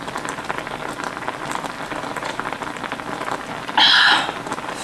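Stew bubbling hard in an electric skillet, a steady patter of small pops, boiling vigorously enough that the heat needs turning down. A brief louder noise comes about four seconds in.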